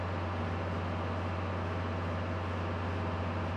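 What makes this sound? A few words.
diesel locomotive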